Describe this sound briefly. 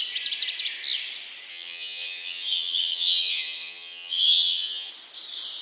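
Several songbirds singing at once.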